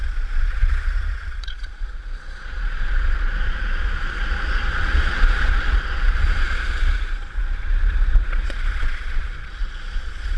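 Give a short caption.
Wind buffeting a helmet-mounted GoPro's microphone while skiing downhill, a steady low rumble.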